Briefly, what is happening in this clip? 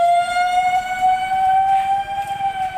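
Police vehicle siren wailing.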